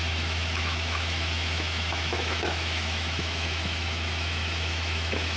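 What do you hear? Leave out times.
Chicken pieces and spice powder sizzling steadily in a metal pot on the heat, over a steady low hum, with a few light clicks.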